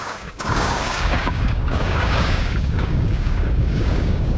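Avalanche wind blast buffeting the microphone: a loud, deep, steady rushing roar that comes in suddenly just under half a second in.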